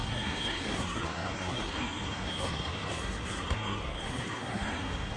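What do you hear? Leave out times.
Steady low rumble of distant town noise with a faint, steady high whine.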